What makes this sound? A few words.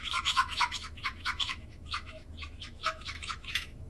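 toothbrush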